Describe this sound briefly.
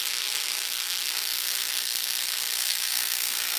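TIG welding arc buzzing and hissing steadily as an aluminium intercooler end tank is welded.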